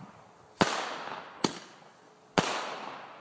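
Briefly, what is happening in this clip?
A Cutting Edge Flashing Thunder ten-ball report roman candle firing.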